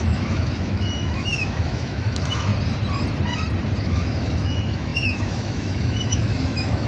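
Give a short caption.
Norfolk Southern double-stack intermodal freight train passing at close range: a steady rumble and rattle of steel wheels on the rails, with scattered short high squeaks.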